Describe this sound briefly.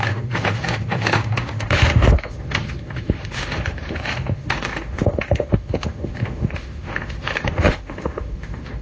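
Plastic Priority Mail poly mailer crinkling and crackling as it is sealed and handled, with scattered rustles throughout.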